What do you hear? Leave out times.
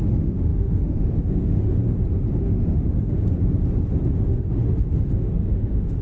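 Airbus A320 cabin noise during landing: a steady rumble of engines and airflow with a faint falling whine.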